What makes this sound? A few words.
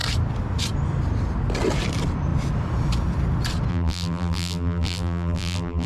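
trowel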